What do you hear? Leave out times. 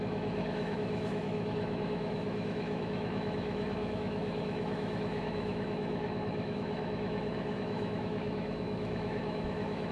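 Boat engine running steadily, heard from on board, a droning hum with a steady pitched note.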